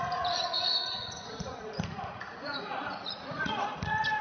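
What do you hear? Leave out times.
Basketball game in a large sports hall: the ball bouncing on the court amid indistinct calling and chatter from players and onlookers, all echoing in the hall.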